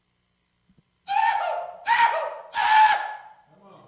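A man's loud, high-pitched war whoop through the microphone: three whooping yells in quick succession, starting about a second in.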